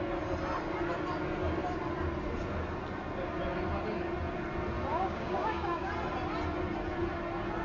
Ναυάρχου Παναιτίου, Τήνος, Ελλάδα - Soundscape consinisting of church bells and horns at the end of the Holy Procession of St. Pelagia.
Anniversary of the Vision of Saint Pelagia.
At the end of the Holy Procession boats and buses using their horns at the same time with the church bells to participate in the celebration. Also, you can listen some children playing near the recording, a game with lids of refreshments
This is a Recording made by the soundscape team of EKPA university for KINONO Tinos Art Gathering.
Recording Equipment:Zoom Q2HD
Tinos, Greece, 23 July 2018